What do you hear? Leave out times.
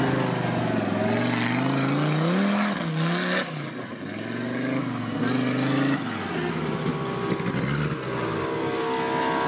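Off-road trial 4x4 engines revving up and down as they labour up a steep slope.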